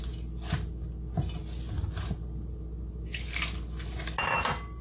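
Wet masa dough squelching as a hand squeezes and kneads it in a stainless steel bowl, in soft irregular squishes. About four and a half seconds in, a louder knock against the steel bowl leaves it ringing briefly.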